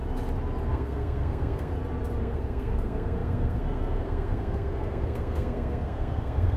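Mercedes-Benz O405NH midi bus with Voith automatic transmission running: a steady low engine drone with faint whining tones above it and a few light ticks.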